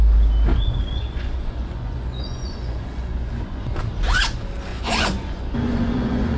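Zipper on a fabric packing pouch pulled in two quick zips, a little under a second apart, after a dull low thump near the start as things are handled on the bed.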